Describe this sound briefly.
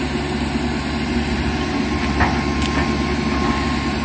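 Komatsu PC195 hydraulic excavator's diesel engine running steadily while it digs out roots and brush, with a handful of sharp knocks spread through.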